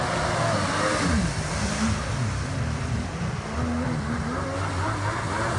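1998 Kawasaki ZXI1100 jet ski's three-cylinder two-stroke engine revving up and down as the ski carves tight turns. The pitch drops about a second in, stays low, then climbs again near the end.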